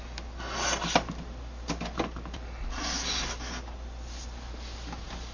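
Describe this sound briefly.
Clicks and knocks of a JVC RC-M70JW boombox's piano-key buttons and controls being pressed.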